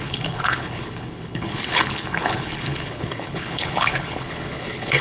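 Water sloshing as a metal spoon stirs chunks of apple in a pot of water, with a handful of short, sharp, irregular pops from water spilled on the hot stovetop.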